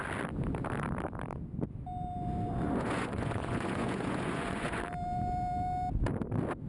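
Airflow in paraglider flight buffeting the microphone in heavy gusting rushes, with a thin steady tone that sounds for about a second at a time, three times over.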